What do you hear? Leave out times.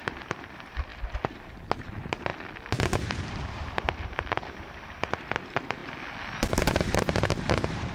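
Aerial fireworks display.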